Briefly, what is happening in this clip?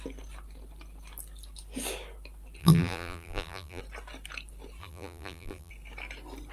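Close-up chewing and biting of a mouthful of rice, with small clicks of a wooden fork against the plate.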